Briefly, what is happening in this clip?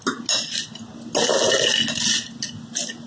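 Metal fork clinking and scraping on a ceramic plate, with the rustle of crisp fried peel chips being tossed in spices.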